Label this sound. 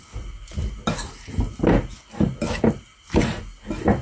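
spoon in bowl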